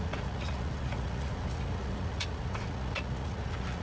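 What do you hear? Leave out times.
Steady low hum of a semi truck's idling diesel engine, heard inside the cab.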